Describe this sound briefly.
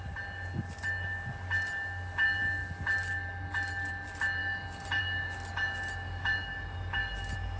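MBTA commuter train led by an MP36PH-3C diesel locomotive approaching and passing close by.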